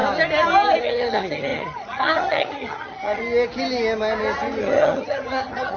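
Several people talking over one another at once: lively group chatter.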